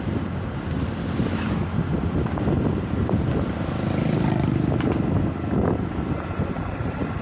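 Small motorcycle engine running steadily while riding along a road, with wind rumbling on the microphone. Oncoming motorcycles pass about four and a half seconds in, the loudest moment.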